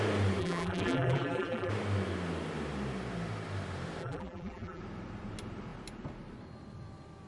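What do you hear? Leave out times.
Mercedes C 220 d's 2.0-litre four-cylinder turbodiesel revved repeatedly while parked.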